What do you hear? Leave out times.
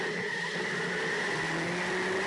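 Dirt modified race car's V8 engine heard from inside the cockpit at racing speed. It revs up and holds on the straights.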